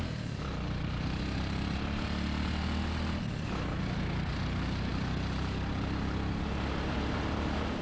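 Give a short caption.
Road vehicle's engine running while driving along a road, under steady road and wind noise.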